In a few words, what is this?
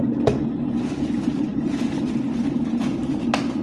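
pots and utensils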